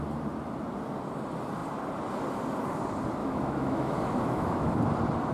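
Road traffic on a wide multi-lane city street: a steady rush of passing cars, swelling a little about four and a half seconds in.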